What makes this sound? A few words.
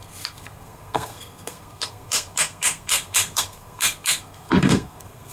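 pipe handling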